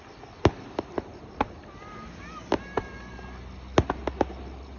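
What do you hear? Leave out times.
Fireworks show.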